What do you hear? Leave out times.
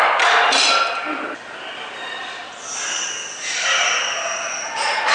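A man breathing hard during a weightlifting workout.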